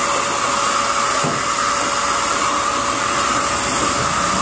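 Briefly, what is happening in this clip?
Handheld electric hair dryer blowing steadily with a constant hum, drying a wet cat's fur.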